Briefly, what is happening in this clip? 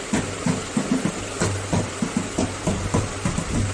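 Dholak, a rope-laced two-headed barrel drum, played by hand in a quick, even rhythm: sharp slaps on the small head over deep booming strokes on the bass head.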